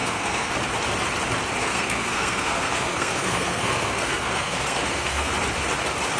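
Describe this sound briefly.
A steady, even hiss of noise like falling rain, holding the same level with no single sounds standing out.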